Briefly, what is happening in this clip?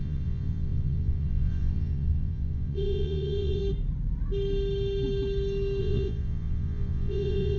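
Steady low road and engine rumble inside a car's cabin in heavy city traffic.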